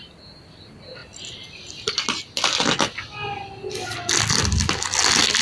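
Bubble-wrap-lined plastic mailer bag crinkling and crackling as a hand rummages inside it. It is faint at first, with a few scattered crackles, then turns into steady, louder crinkling from about two-thirds of the way in.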